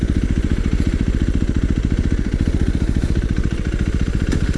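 KTM RC 390's single-cylinder engine running at a steady cruise, a fast, even thrum of firing pulses.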